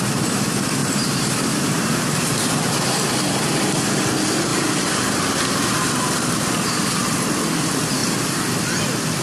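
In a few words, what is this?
traffic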